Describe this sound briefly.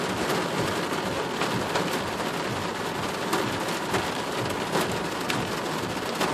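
Heavy rain pattering and drumming on a car's roof and windshield, heard from inside the cabin as a dense, steady hiss full of fine ticks.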